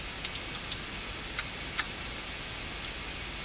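A computer mouse clicking, about seven sharp single clicks at irregular intervals, over a faint steady hiss.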